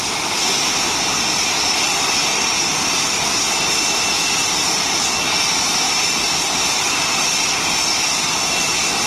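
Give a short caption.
Blue Angels F/A-18 Hornet jet engines (General Electric F404 turbofans) running on the ground: a steady, loud rushing sound with a high, even whine over it.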